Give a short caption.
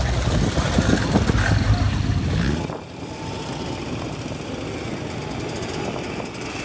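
Vintage motorcycle engines running as a parade of old motorcycles, including one with a sidecar, rides slowly past close by, mixed with voices.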